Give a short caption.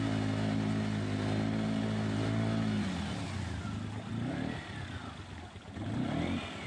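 ATV engine held at high revs while its tyres spin in deep mud, throwing it.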